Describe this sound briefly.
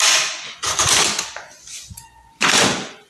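Handling noise from a plastic toy RC helicopter being moved and set down on a tabletop: rustling with sharp clicks and knocks in three bursts.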